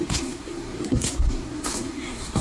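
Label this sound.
footsteps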